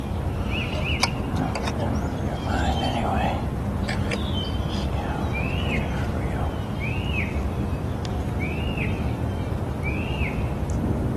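A bird calling outdoors: a short arched chirp repeated about every second and a half in the second half, with a few quicker chirps earlier, over steady background noise.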